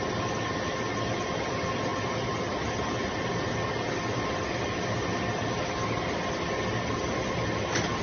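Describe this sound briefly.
Hydraulic metal-chip briquetting press running: a loud, steady hum and whine from its pump unit.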